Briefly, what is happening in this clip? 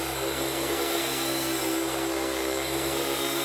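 Vacuum cleaner switching on.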